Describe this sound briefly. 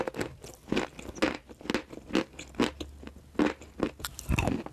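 A person biting and chewing chunks of chalk and clay right at the microphone: a dense run of sharp, crisp crunches.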